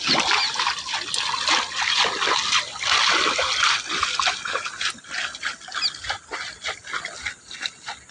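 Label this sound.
water splashing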